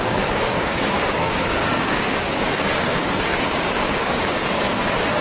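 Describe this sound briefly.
A dense, continuous barrage of firecrackers and fireworks, so many bangs and crackles at once that they merge into a steady wash of noise with no single blast standing out.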